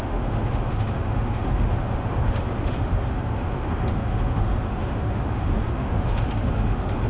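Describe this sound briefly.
Steady low rumble of road and engine noise inside an SUV's cabin while driving, with scattered light clicks.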